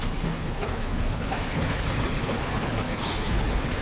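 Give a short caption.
2004 Yamaha V Star 1100's air-cooled V-twin running steadily in a parking garage.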